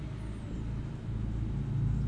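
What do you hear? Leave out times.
A steady low rumble, like distant traffic or machinery.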